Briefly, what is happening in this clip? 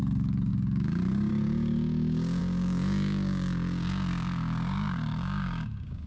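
CF Moto 1000 ATV's V-twin engine running at steady throttle.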